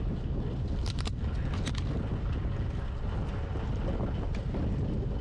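Small fishing trawler under way: its engine runs beneath heavy wind buffeting on the microphone, a loud, steady low rumble. A few sharp clicks come about one to two seconds in.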